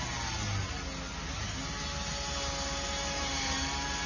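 Rhino 700 portable bandsaw mill running as it saws through a large log: a steady machine hum with several higher steady tones from the blade in the cut.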